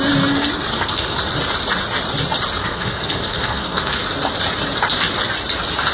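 Steady rain, with rainwater falling in thin streams from overhead and splashing onto wet ground, giving an even hiss full of small drip ticks.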